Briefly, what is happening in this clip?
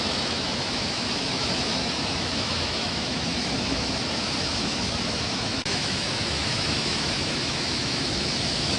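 Steady rush of water: rain and car tyres swishing through floodwater on a flooded street.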